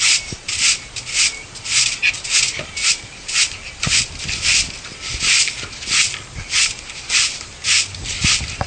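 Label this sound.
scraping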